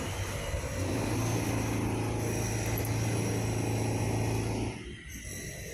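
Drilling machinery running with a steady low hum, cutting off abruptly about five seconds in.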